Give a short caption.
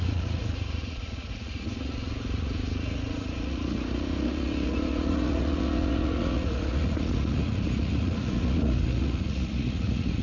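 Suzuki DR-Z400's single-cylinder four-stroke engine running while riding in traffic.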